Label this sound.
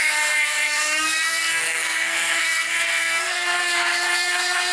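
rotary tool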